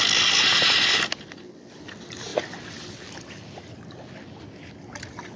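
Fly reel's clicker drag buzzing for about a second, then stopping sharply, with the line moving on a hooked arctic char; a single tick and faint small ticks follow.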